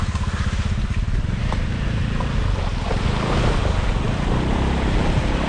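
Motorbike engine running at low speed on a rough track. Over the second half the tyres splash through a shallow stream crossing.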